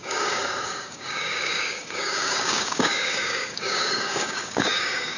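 A hiker breathing hard while climbing, winded from the ascent: breathy swells about once a second, with a few faint knocks.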